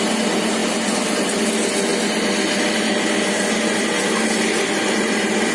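Mini dal mill plant running steadily: a constant motor and blower hum with air rushing through the husk aspiration duct and cyclone.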